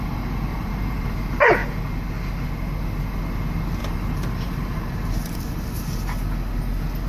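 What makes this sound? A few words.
dog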